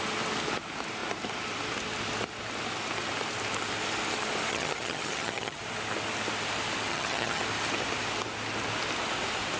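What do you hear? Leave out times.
Tyres hissing on a wet road as traffic passes, over steady rainfall.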